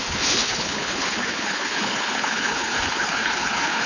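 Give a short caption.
Small rocky creek running in a steady rush as water spills over a low stone ledge.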